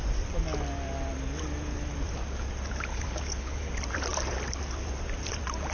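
Kayak paddle working the water: small splashes and drips off the blade in two clusters, around the middle and near the end, over a steady low rumble. A faint distant voice is heard briefly about half a second in.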